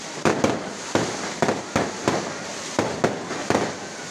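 Fireworks display: a rapid run of aerial shell bursts, roughly two to three sharp bangs a second, over a continuous crackling hiss.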